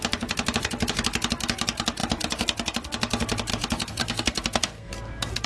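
Metal spatulas chopping chocolate and nuts on a rolled-ice-cream cold pan: a fast clatter of about ten taps a second that thins to scattered taps near the end.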